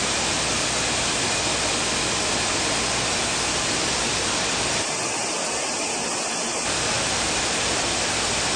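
Steady, even hiss of industrial yarn-production machinery running in a BCF plant, with no clear rhythm or tone.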